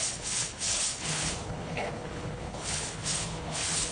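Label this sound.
hand sanding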